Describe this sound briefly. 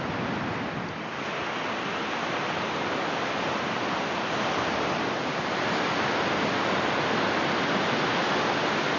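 Surf breaking and washing on a sandy beach: a steady rush of waves that swells and eases slightly.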